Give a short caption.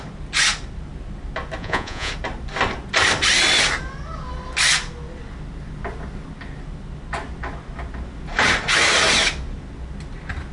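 Power drill backing out the screws of the dryer's tub support and blower housing, running in about a dozen short bursts with pauses between, the motor's pitch rising and falling within some of them.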